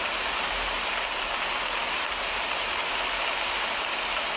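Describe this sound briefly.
Rain falling on a car windshield: a steady hiss with occasional louder single drop hits, and a low rumble that comes and goes underneath.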